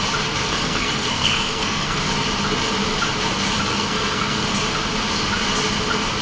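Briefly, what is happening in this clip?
Steady rushing and bubbling of water.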